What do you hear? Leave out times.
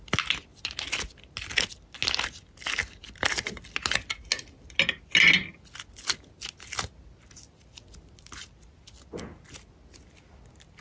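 Soft modelling clay being squeezed and peeled out of a flexible plastic mold.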